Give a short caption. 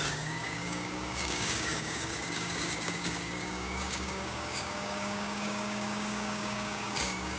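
Hamilton Beach centrifugal juicer's motor running with a steady whine. Its pitch sags a few times as fruit is pressed down the chute with the plunger, with a few sharp clacks.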